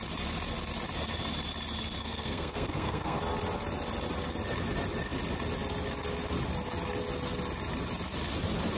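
Wire-feed arc welding on steel plate: the arc crackles and sizzles steadily, with a low hum underneath.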